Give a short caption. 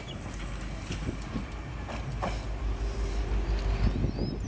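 A CRRC Ziyang CDD6A1 diesel-electric locomotive passing close by, hauling passenger coaches.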